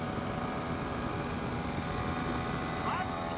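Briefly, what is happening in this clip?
Motorcycle engine under full-throttle acceleration over heavy wind rush.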